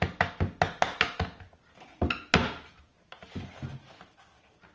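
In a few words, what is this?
mallet and chisel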